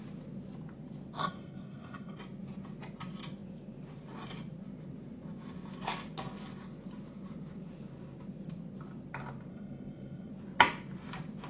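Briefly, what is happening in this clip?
Small plastic model-car parts being handled and screwed together with a small screwdriver: scattered clicks, taps and brief scrapes of plastic.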